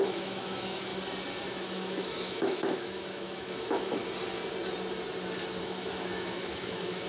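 A steady motor drone, like a fan or machine running, with a few short sharp knocks: one just after the start, two close together about two and a half seconds in, and one more about a second later.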